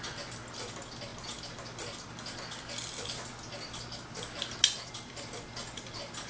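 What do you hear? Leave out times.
Balance-wheel movement of a Howard Miller ship's bell clock ticking steadily, running again after being oiled.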